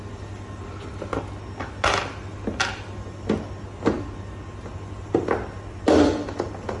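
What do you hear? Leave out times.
Plastic wall panels of a modular planter box clicking and knocking as they are pushed into the grooves of the base frame: about a dozen separate sharp clicks and knocks.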